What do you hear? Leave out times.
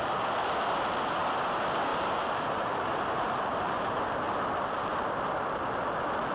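Steady, loud rush of airflow over a keychain camera mounted on the wing of a radio-controlled model glider in flight, with no breaks or sudden sounds.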